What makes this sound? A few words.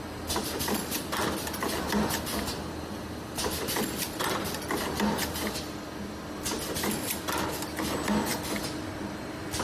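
ring making machine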